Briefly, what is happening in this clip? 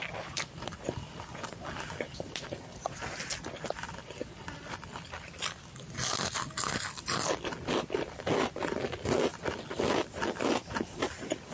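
A person biting into and chewing a crisp cracker (kerupuk) close to the microphone.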